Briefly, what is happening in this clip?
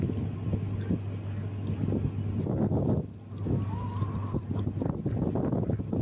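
Ducks and chickens feeding, with irregular short clicks and rustles as bills peck and dabble at food on a plastic tarp and in metal bowls, over a steady low hum.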